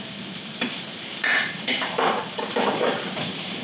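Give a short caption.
Food sizzling as it fries in a pan, with scattered clicks and knocks of a utensil against the pan.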